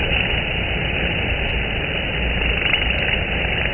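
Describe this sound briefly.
Steady low hum and rush of honeybees around a hive entrance.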